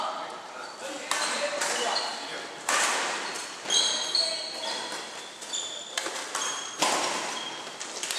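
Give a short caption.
Badminton play in a large echoing hall.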